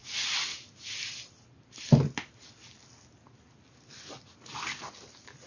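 Fabric-covered handmade junk journal being handled: two soft rustling swishes, then a short dull thump with a light click just after it, a little over one and a half seconds in, and fainter rustles of the cloth cover and tie later on.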